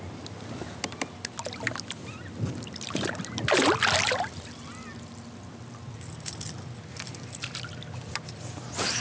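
A splash of lake water beside a kayak about three and a half seconds in, as a released smallmouth bass kicks away, with light clicks and knocks from the kayak and gear around it. A second, shorter wash of water comes near the end.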